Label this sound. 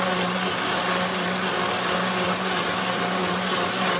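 blender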